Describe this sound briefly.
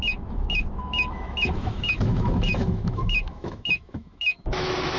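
Inside a car's cabin.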